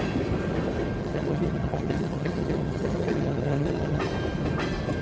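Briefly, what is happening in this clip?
Freight train tank cars and covered hoppers rolling past, their wheels clicking over the rail joints in a steady rhythm. A thin, steady, high-pitched squeal runs underneath.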